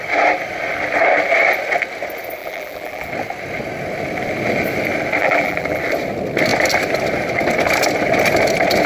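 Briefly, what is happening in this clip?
Mountain bike descending a rocky dirt trail at speed, heard from the rider's own bike: a steady rush of tyres over dirt and stones with frequent sharp knocks and rattles as it hits rocks and roots.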